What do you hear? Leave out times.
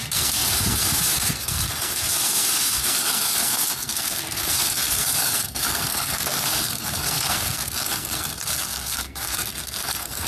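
Aluminum foil crinkling and crumpling as it is folded around a large cut of meat.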